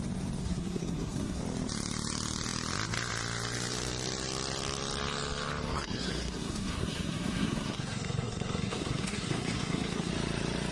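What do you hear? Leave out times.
Honda Cub step-through motorcycles' small four-stroke single-cylinder engines running steadily. Their pitch rises and falls with the throttle.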